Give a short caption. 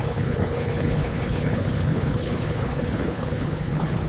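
Steady road and wind noise inside a car cruising at highway speed with the side window down, with a low, even drone from the engine and tyres underneath.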